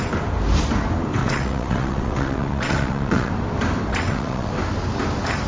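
A small ball being passed from hand to hand around the legs, heard as soft irregular taps, about one or two a second, as it meets each hand.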